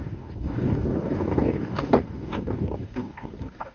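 Wind rumbling on the phone's microphone, with a string of clicks and knocks, the sharpest about two seconds in, as a rusty latch on a wooden outhouse door is undone and the door is pulled open.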